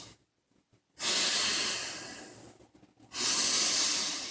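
A man taking deep chest breaths through the nose: the shallow, shoulders-up breathing he calls breathing backwards. The first breath fades out right at the start, then two more follow about two seconds apart, each starting suddenly and fading, with silence between.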